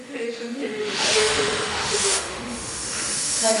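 A burst of hiss, starting about a second in and lasting about a second and a half, over a faint steady hum on the open line of a live remote broadcast feed.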